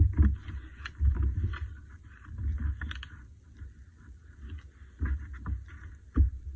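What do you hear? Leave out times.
Hands handling and pressing paper collage pieces onto a page on a tabletop: rubbing and rustling with a few dull knocks.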